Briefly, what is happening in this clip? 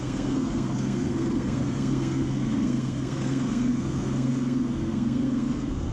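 Mercury OptiMax Pro two-stroke outboard running at speed, with water rushing past the hull and wind noise.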